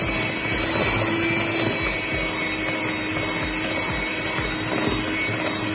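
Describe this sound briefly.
Electric hand mixer running steadily at a constant pitch, its beaters churning thick chocolate cake batter in a glass bowl.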